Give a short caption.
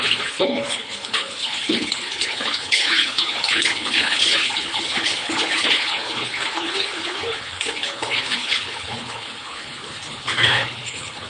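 Battered cauliflower fritters deep-frying in hot oil in an aluminium kadai: a steady bubbling sizzle with many small crackles.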